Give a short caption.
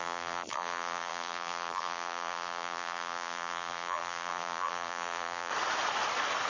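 Steady rush of shallow beach surf washing in.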